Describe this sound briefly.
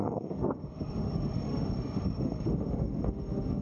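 Wind buffeting the microphone of a camera following an electric unicycle ride, a dense low rumble that grows louder as the riding speed builds.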